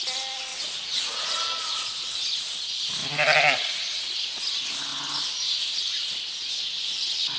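Sheep bleating: a loud bleat as it begins and another about three seconds in, with fainter bleats from the flock in between, over a steady background hiss.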